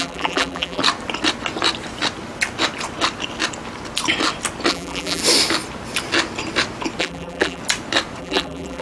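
Close-miked chewing of a mouthful of food: wet clicks and crunches several times a second, with a brief louder rush of noise about five and a half seconds in.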